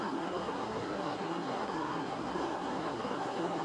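Steady, even rushing noise on the flight deck of an Airbus A330 in flight on approach, from airflow and cabin air conditioning, with a faint high steady whine above it.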